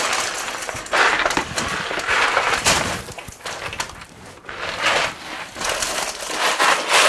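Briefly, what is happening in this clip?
Loose plastic LEGO Technic pieces spilling out of their box and clattering together, with rattling and scraping as the pieces and box are handled.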